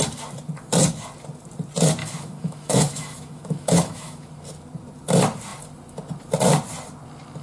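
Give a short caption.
Kitchen knife slicing an onion on a cutting board.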